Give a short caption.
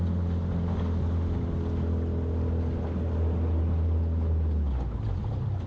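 Outboard motor driving a small aluminium boat at speed, with water rushing along the hull and wind on the microphone.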